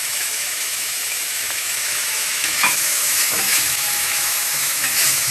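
Sliced onions and green chillies sizzling in oil in a frying pan while chopped tomato is scraped in and stirred with a spatula, with two light taps a little past halfway.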